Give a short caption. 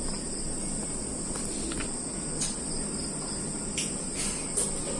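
Crickets chirring steadily in a continuous high-pitched trill, with a few faint clicks.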